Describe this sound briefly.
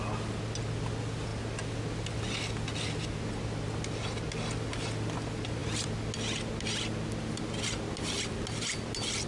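Intermittent scraping, rasping and clicking of things being handled, over a steady low hum.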